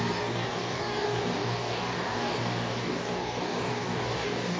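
Outboard motors running steadily as the boat trolls, a low even hum with the hiss of the wake and wind over it.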